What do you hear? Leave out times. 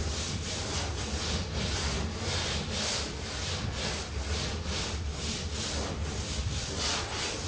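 Hand sanding of hardened filler on a rudder plug with a longboard sanding board: rhythmic back-and-forth rasping strokes.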